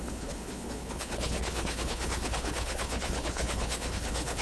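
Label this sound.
sieve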